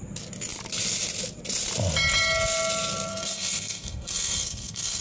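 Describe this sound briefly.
Loose metal coins clinking and sliding against each other as they are rummaged through by hand.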